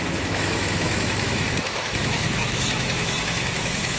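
Small engine-driven water pump running steadily, pumping water out of the pond.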